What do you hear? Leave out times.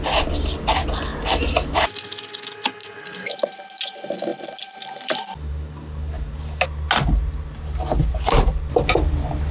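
Hand tools prying, tapping and scraping on old wood and metal fittings of a wooden cabinet: irregular clicks, knocks and scrapes.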